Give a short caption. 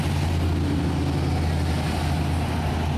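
A 1956 Chevrolet's engine rumbling steadily as the car cruises slowly past.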